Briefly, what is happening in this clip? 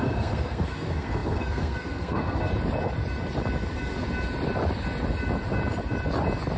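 Freight train of tank cars, boxcars and flatcars rolling past, a steady rumble and clatter of steel wheels on the rails. Some steady high ringing tones sound over it throughout.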